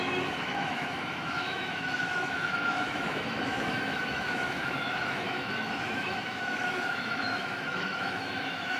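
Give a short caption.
Intermodal freight cars loaded with double-stack containers and trailers rolling past: a steady rumble of steel wheels on rail, with a high, steady whine held over it.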